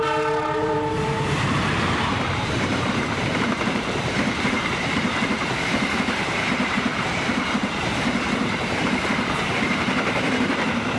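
Argo Dwipangga passenger train hauled by a GE CC206 diesel locomotive, passing close by. The locomotive's multi-note horn sounds for about two seconds and cuts off. The coaches then rush past with a regular clickety-clack of wheels over the rail joints and a thin, steady high ring from the wheels on the rails.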